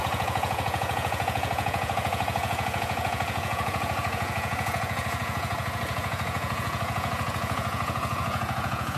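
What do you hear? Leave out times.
Single-cylinder diesel engine of a Dolphin 20 two-wheel power tiller running steadily under load as it drives the cage wheels through a flooded paddy field, a fast even chug.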